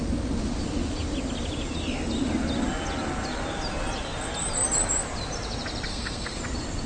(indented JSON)
{
  "title": "Haldon Forest, Exeter, UK - Under pylons Haldon Forest",
  "date": "2022-06-29 10:23:00",
  "description": "This recording was made using a Zoom H4N. The recorder was positioned on the track on the butterfly walk in Haldon Forest Park under the electricity pylons. This area has the vegetation under the pylons cleared regularly this provides important habitat for butterflies such as the rare pearl-bordered fritillary. The pylons pass through the landscape and the slight audible buzz that they emit can be heard on the recording. A chainsaw is being used in the forest which can also be heard. This recording is part of a series of recordings that will be taken across the landscape, Devon Wildland, to highlight the soundscape that wildlife experience and highlight any potential soundscape barriers that may effect connectivity for wildlife.",
  "latitude": "50.65",
  "longitude": "-3.60",
  "altitude": "153",
  "timezone": "Europe/London"
}